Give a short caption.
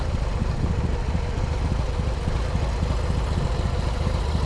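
Motorcycle engine running steadily at low speed as the bike rolls slowly, heard from the rider's position.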